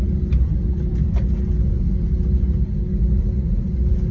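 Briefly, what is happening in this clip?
Steady low rumble inside an airliner cabin while taxiing after landing: the jet engines at idle and the wheels rolling over the taxiway, with a faint steady hum above the rumble.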